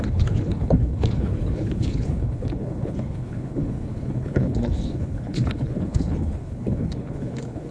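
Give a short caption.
Water sloshing around a sit-on-top kayak with wind on the microphone. Scattered small knocks and rustles come from handling a freshly landed fish and the rod.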